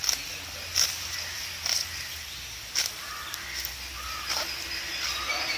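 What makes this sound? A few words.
cow grazing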